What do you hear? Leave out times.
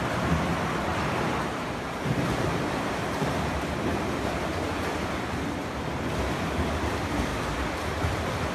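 Steady splashing of two swimmers doing front crawl in an indoor pool, arms stroking with hand paddles and legs kicking with fins, a continuous wash of churning water.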